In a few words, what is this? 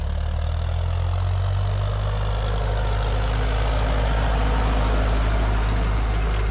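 tractor engine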